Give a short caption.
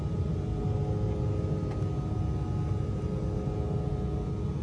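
Embraer E175's twin GE CF34 turbofans at full takeoff power, heard inside the cabin beside the wing: a steady roar with several steady whining fan tones.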